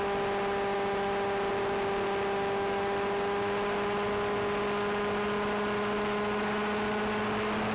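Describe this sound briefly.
Thunder Tiger Raptor RC helicopter's nitro glow engine and rotor running loud and close, picked up by a camera mounted on the helicopter's frame. The steady engine note drifts slightly up and down in pitch as the helicopter flies.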